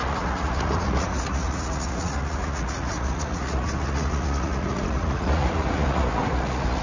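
Steady rubbing of fabric wiping over motorcycle bodywork during detailing.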